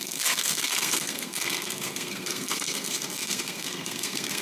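Clear plastic packaging bag crinkling and rustling as it is handled, in irregular crackles, loudest in the first half-second.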